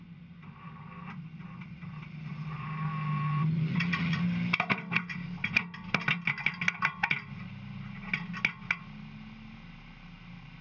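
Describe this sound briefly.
Ford Cortina race car's engine idling, heard from inside the cabin.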